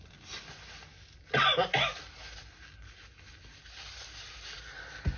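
A woman coughing twice in quick succession about one and a half seconds in, the cough of someone with a head cold. A short low thump near the end.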